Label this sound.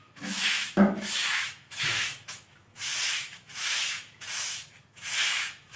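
broom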